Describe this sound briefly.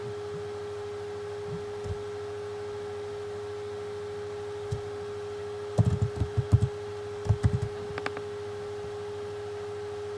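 Keystrokes on a computer keyboard, typed in short bursts.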